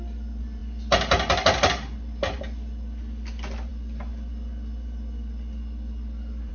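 A plastic spatula tapping and scraping as butter is scooped into a nonstick frying pan: a quick run of about eight sharp clicks, then a single tap about a second later and a couple of fainter ones after.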